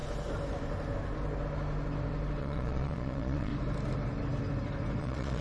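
Tram running with a steady, even rumble of motor and wheels.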